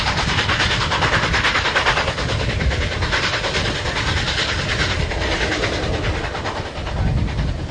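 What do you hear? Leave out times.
Southern Pacific 4449, a 4-8-4 steam locomotive, working under way, heard from alongside the engine: exhaust from the stack with the running noise of the train on the rails.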